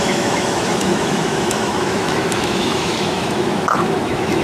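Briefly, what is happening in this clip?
Electric power wheelchair driving across concrete, its drive motors running with a steady low whir under outdoor background noise, with a few sharp clicks.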